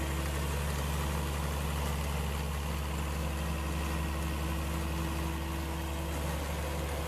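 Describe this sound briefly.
Caterpillar D5 crawler dozer's diesel engine running steadily as the machine drives.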